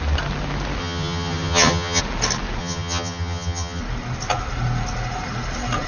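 A sharp click over a low hiss, followed by a string of fainter, irregular clicks and ticks.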